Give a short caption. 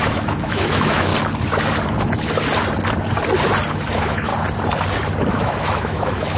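Wind buffeting the microphone over water sloshing and splashing along an inflatable packraft's hull as it is paddled.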